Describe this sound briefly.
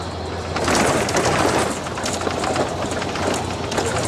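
Steady low hum of a car driving on city streets, heard from inside.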